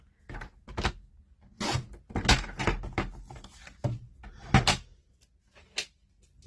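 Sliding-blade paper trimmer cutting a strip of cardstock, with a run of a dozen or so short, sharp clicks and knocks at irregular spacing as the blade carriage is worked along its track and the card is shifted on the base.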